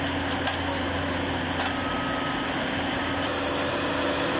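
Steady hum of machinery running at a constant speed, with no knocks or clanks; a faint high whine comes in briefly near the middle.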